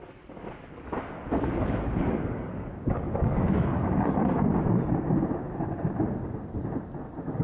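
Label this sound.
thunder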